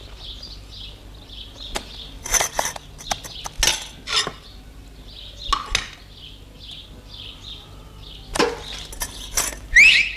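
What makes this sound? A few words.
concrete mixer truck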